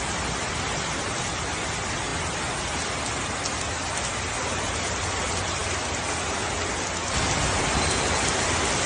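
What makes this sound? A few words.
rain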